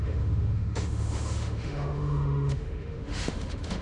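Street traffic: a motor vehicle's engine rumbling close by, with a brief hiss about a second in.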